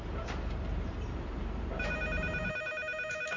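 A low, steady rumble fills the first part. About halfway in, a desk telephone starts ringing and rings until it is cut off at the end as the receiver is picked up.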